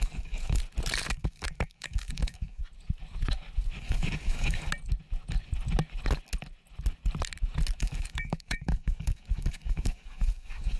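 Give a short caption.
A dog's paws thumping and scuffing over snow at a run, heard from a camera riding on the dog, so every stride comes through as close, irregular knocks and clicks.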